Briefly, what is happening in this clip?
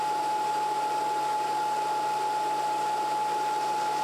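Belt sander running with a steady high whine, and a steel drill bit ground against its abrasive belt in about ten short grinding bursts in three bunches. The bit is being sharpened: its broken end is rolled on the belt to grind the relief off the back of the new cutting edges.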